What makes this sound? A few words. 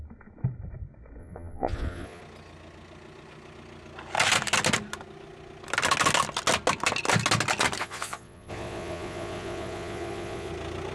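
car crushing objects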